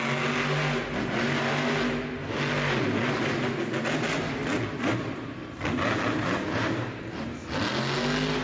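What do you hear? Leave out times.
Monster truck's supercharged V8 engine revving hard again and again, its pitch climbing and falling repeatedly as the truck drives and wheelies across the dirt.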